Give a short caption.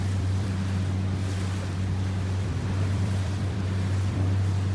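Ribeye A600 RIB's outboard motor running at low revs, a constant low hum, with wind buffeting the microphone and the sound of the surrounding sea.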